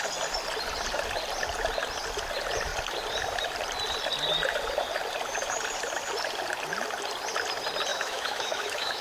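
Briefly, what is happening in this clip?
Shallow rocky stream running steadily over stones and a small rock lip, with water trickling and splashing close to the microphone.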